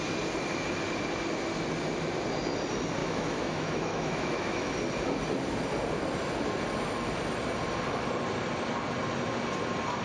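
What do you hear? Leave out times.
200 series Shinkansen pulling out of the platform, its cars rolling past with a steady running rumble and hiss.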